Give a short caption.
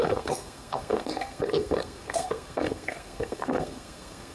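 A person gulping cola from a glass, close-miked.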